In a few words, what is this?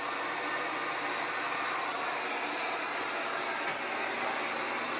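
vacuum cleaner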